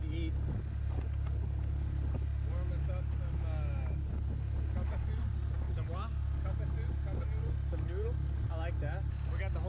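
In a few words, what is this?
outboard motor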